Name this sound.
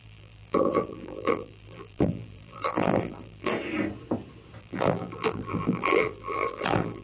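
rocker arms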